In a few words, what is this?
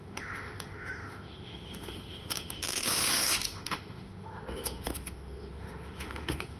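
velcro strap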